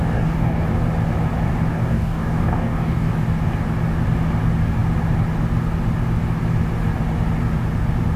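Steady low city hum with a few constant low tones underneath, unchanging, with no single event standing out.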